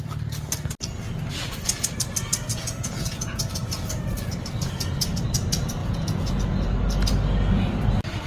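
A young puppy on a metal chain leash whimpering as it is led and pulls back, the chain links rattling and clicking. A low rumble comes in about six and a half seconds in and cuts off shortly before the end.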